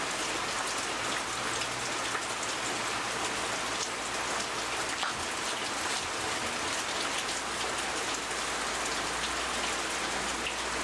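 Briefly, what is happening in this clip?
Steady rain falling, an even hiss of many drops with no let-up.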